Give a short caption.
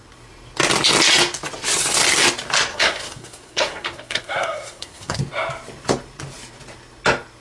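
A tarot deck shuffled by hand: several bursts of cards rustling and riffling, with single sharp card snaps between them.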